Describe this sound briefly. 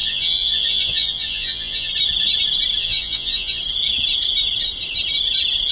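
Steady high-pitched insect chorus at dawn.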